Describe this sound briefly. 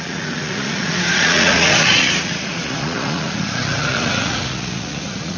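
A motor vehicle engine running steadily.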